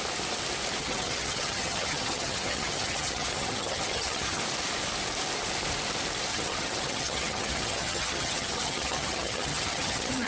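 Heavy rain falling steadily onto wet ground, an even hiss with no let-up.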